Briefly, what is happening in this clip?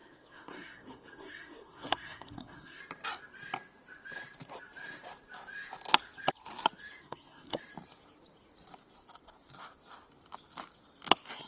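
Kitchen knife cutting a bell pepper on a wooden cutting board: irregular sharp knocks of the blade striking the board.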